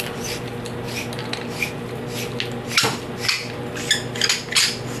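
Dive flashlight's head being twisted counterclockwise to unscrew it from the battery tube, with light scraping of the threads and then a run of about five sharp clicks in the second half.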